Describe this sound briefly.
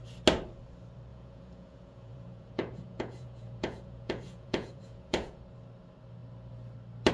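White chalk writing on a green chalkboard: sharp taps and short scrapes in quick clusters as each stroke goes down, with brief pauses between characters.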